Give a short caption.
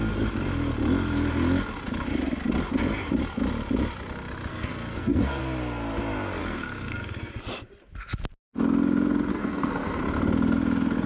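Enduro dirt bike engine revving up and down as it is ridden, its pitch rising and falling with the throttle.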